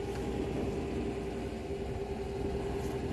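Motorboat engine running steadily, a constant hum over a low rumble, heard from on board the boat.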